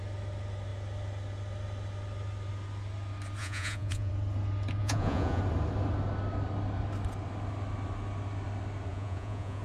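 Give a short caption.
Ground power unit running with a steady low hum, under a rushing noise that swells and dips. A few sharp clicks of cockpit switches sound through it.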